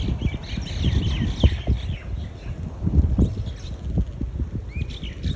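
A flock of common mynas chirping together as they feed on a lawn: many short, overlapping chirps, busiest at the start and again near the end, over low rumbling bumps on the microphone.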